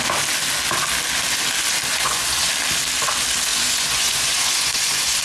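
Raw ground meat sizzling in hot oil in a non-stick pan over softened onions and garlic, as a plastic spatula stirs it, knocking and scraping against the pan. A sharp knock comes right at the start.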